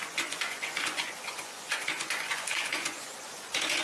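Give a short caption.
Typing on an Epomaker TH96 mechanical keyboard: a continuous, uneven stream of quick keystroke clicks.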